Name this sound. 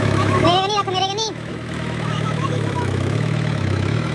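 tractor engine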